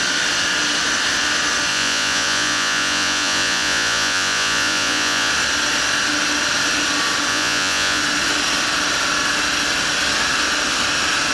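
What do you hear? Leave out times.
Large dyno-cell cooling fan running, a loud steady blowing whir with a constant hum that never changes pitch.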